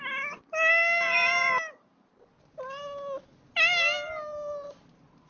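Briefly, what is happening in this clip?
A cat meowing.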